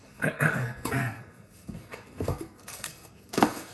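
Plastic wrapping and cardboard packaging rustling and crinkling as a boxed roasting pan is unpacked by hand, with a couple of sharp handling knocks, the loudest about three and a half seconds in.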